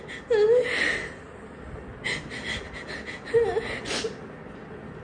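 A woman crying quietly through a face mask: sniffles and shaky breaths, with a couple of brief whimpers.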